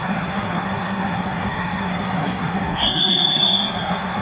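Diesel locomotive engine of an arriving train running with a steady low drone. About three seconds in, a single shrill whistle sounds, rising briefly at the start and then held for about a second.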